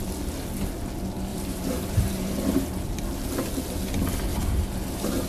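Hand-cranked 15-pound meat mixer, its paddles turning through cold ground venison and beef fat in a stainless steel tub: a steady, soft churning of meat with scattered faint clicks.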